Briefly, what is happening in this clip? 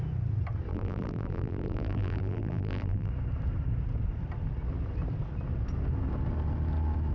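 Vehicle running along a street, a steady engine drone and road noise with the engine pitch shifting as it speeds up and slows.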